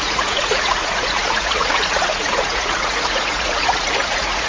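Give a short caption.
River water flowing, a steady rushing babble with fine trickling detail.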